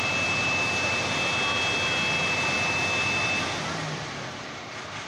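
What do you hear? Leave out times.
Fire truck's aerial ladder engine and hydraulics running to work the platform: a steady drone with a high, even whine.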